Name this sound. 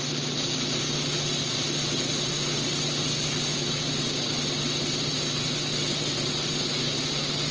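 welding arc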